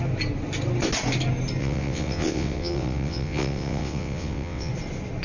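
A steady low hum of street background noise, with a few sharp clinks of glassware about a second in and again midway.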